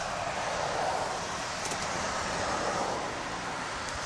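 Car road noise: a steady rush of tyres and engine on the road, swelling a little about a second in.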